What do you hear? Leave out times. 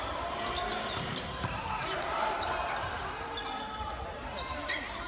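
A volleyball rally in a gym: players and spectators shouting over one another, with the thuds of the ball being hit.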